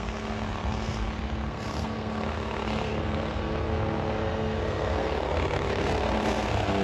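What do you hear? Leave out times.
Diesel engine of a modified International Paystar lorry running hard as it pulls a tractor-pulling sled, getting steadily louder.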